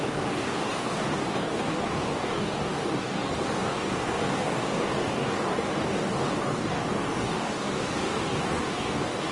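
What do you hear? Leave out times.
Sea waves breaking and washing in over rocks at the shoreline: a steady rush of surf and foaming water with little rise and fall.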